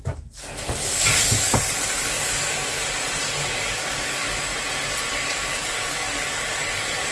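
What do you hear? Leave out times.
Spin-dryer motor of a portable twin-tub washing machine humming with a fast, even pulse.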